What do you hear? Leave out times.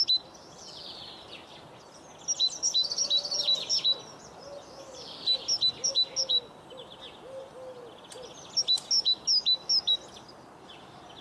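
Songbirds singing.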